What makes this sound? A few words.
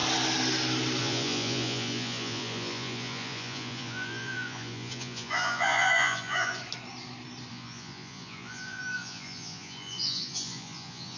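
animal call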